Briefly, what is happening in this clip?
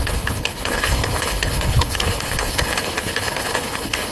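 Stuart Models beam engine running on steam.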